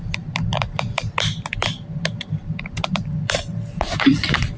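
Irregular light clicks and taps, a few to the second, over a low steady hum.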